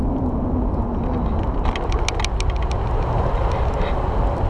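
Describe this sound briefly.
Wind buffeting the microphone in hang-glider flight: a loud, steady low rumble.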